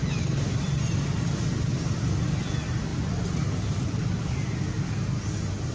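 Steady low engine rumble, like a vehicle running nearby, with a few faint short high chirps over it.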